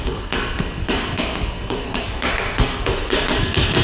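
Chalk writing on a blackboard: about a dozen quiet, irregular sharp taps and short scrapes as the chalk strikes and drags across the board.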